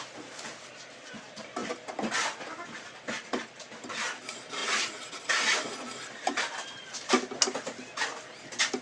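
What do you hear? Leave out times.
Irregular scraping, rubbing and light knocks of a metal straightedge and pencil against glazed ceramic tile as a cut line is marked.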